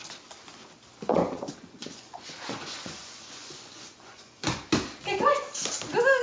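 Two puppies, a Doberman Pinscher and a Bouvier des Flandres, playing on a hardwood floor: a few knocks and scuffles, then near the end two short whining sounds that rise and fall in pitch.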